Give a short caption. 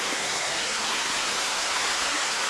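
Waterfall water rushing and splashing, a steady even hiss with no let-up.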